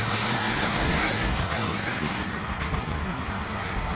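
Steady road traffic noise with a low, even engine hum underneath, picked up by a phone's microphone.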